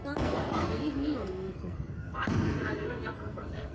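Fireworks going off: two sharp bangs close together about a third of a second in, then a louder bang with a trailing rumble about two and a half seconds in.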